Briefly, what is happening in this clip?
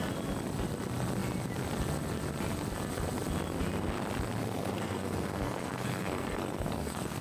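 DJI F550 hexacopter's six electric motors and propellers buzzing, heard from the camera on board, the pitch stepping up and down as the throttle changes. Wind rushes over the microphone, and a thin steady high whine runs underneath.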